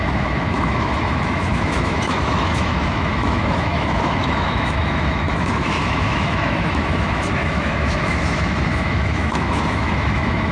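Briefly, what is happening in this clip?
Tennis ball struck by a racket and bouncing on an indoor hard court.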